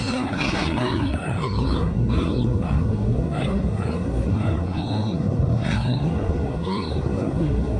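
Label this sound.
gull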